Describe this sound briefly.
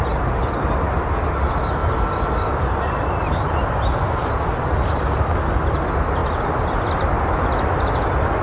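Steady outdoor background noise with a low rumble.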